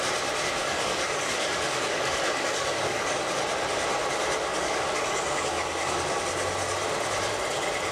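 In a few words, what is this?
steam train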